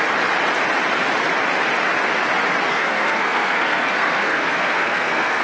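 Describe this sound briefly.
Sustained, steady applause from a large audience, many people clapping at once.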